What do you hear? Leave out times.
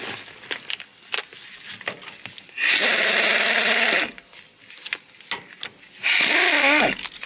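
A handheld power tool spinning a socket to run out the half-inch axle-shaft flange bolts on a Dodge Ram 2500 rear hub. It comes in about seven short bursts, each winding up and back down in pitch.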